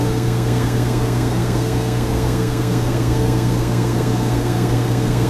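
Steady low electrical hum with a faint even hiss: room tone with no other event.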